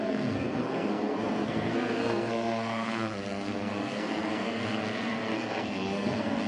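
A pack of racing motorcycles running at high revs, several engines buzzing at once, their pitches rising and falling as the bikes shift and go by.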